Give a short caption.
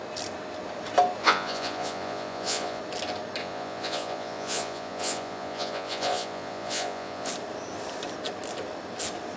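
A hand socket ratchet clicking in quick runs as bolts on a steel shop press are turned, with clanks and rattles of steel parts and tools.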